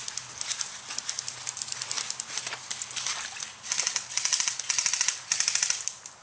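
Airsoft electric rifles firing on full auto. There are scattered lighter shots at first, then from about three and a half seconds in come three or four loud, close bursts of rapid shots.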